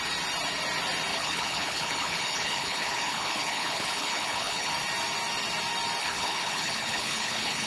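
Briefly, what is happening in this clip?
Band sawmill running steadily: machine noise with a constant high whine, unchanging throughout.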